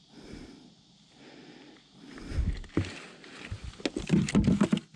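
Handling noise on a bass boat: a few dull thumps, then a quick run of sharp knocks and clicks in the last second and a half.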